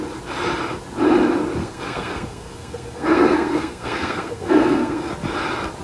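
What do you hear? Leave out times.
A hiker's heavy breathing close to the microphone.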